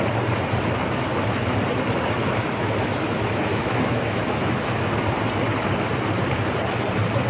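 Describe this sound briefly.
Small creek waterfall pouring over a log jam into a shallow pool: a steady, unbroken rush and splash of falling water.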